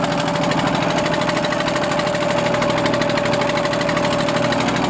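Small engine, probably a generator's, running steadily at an even speed: a fast, even knocking beat with a steady whine over it.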